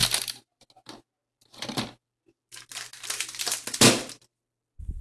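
Thin clear plastic bag crinkling in several bursts as a muffin is worked out of it by hand; the longest bout of crinkling comes in the second half.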